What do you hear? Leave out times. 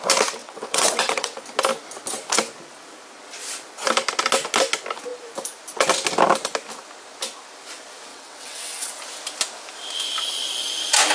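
Butane torch: after a run of clicks and knocks, gas starts to hiss, a sharp click sounds.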